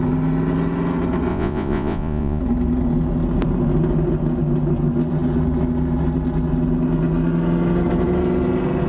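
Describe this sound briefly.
Porsche 911 SC's air-cooled flat-six engine heard from inside the cabin, run hard at racing speed, its pitch climbing through the revs and dropping back with each gear change.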